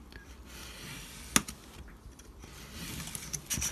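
Craft knife scoring a thin strip off a sheet of styrene plastic (Plasticard) along a steel rule: a light scratchy scraping, with one sharp click about one and a half seconds in and a few small clicks and knocks of handling near the end.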